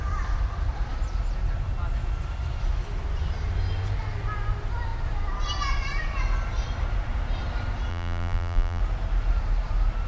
all the mornings of the ... - jul 31 2013 wednesday 08:26